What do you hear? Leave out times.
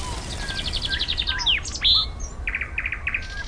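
Songbirds chirping and calling, with several short rapid trills and brief whistled notes, over a steady background hiss and low rumble.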